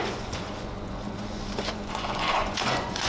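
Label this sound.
plastic film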